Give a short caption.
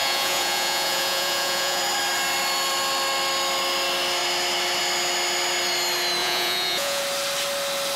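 CNC router's electric spindle spinning up to speed and running with a steady high whine.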